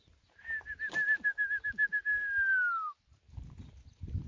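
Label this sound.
whistle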